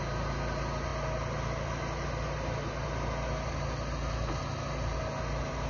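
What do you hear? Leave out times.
Engine of a Wood-Mizer portable bandsaw mill running steadily.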